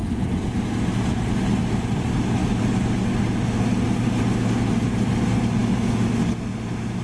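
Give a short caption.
John Deere 9860 STS combine running under load while harvesting soybeans: a steady diesel drone mixed with the rush of the threshing machinery and the chaff spreader. The level dips briefly a few times.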